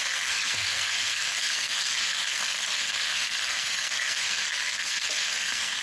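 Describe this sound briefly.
Chicken pieces sizzling steadily in hot oil in a pot, with a wooden spatula stirring and turning them.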